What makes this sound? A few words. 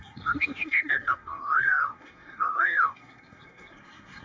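cockatiel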